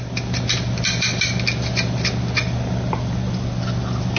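Knife and fork cutting into crispy coconut-flour-coated fried chicken on a ceramic plate: the crust crackles in a quick run of sharp clicks for about two and a half seconds, then only a few scattered ticks, over a low steady hum.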